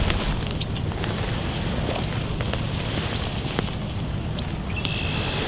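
A small animal's short, high chip call, repeated about once a second, over a steady outdoor background hiss with a few faint ticks.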